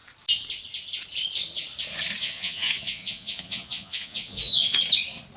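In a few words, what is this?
goat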